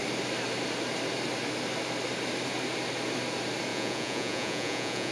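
Steady airliner cabin noise during taxi: the air-conditioning rush and the jet engines at idle, with a constant low hum underneath and no changes.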